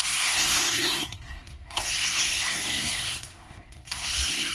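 Small electric screwdriver backing out the screws of a projector's VGA port. It runs three times, about a second or a little more each time, with short pauses between the runs.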